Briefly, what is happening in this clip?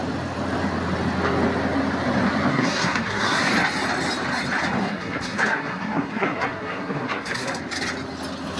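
The diesel engines of a Tata Hitachi Zaxis 220LC excavator and a laden tipper truck run with a steady low drone.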